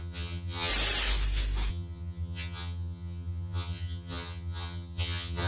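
Thin plastic bag rustling and crinkling in a series of short rustles as chili leaves are handled and dropped into it, the loudest about half a second in, over a steady low hum.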